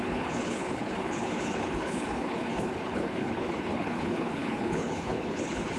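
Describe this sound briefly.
Polregio EN57 electric multiple unit rolling past along the platform: a steady rumble of wheels and running gear.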